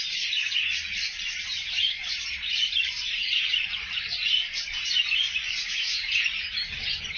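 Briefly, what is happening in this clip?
A flock of budgerigars chattering and warbling: a dense, continuous mix of high chirps and twitters.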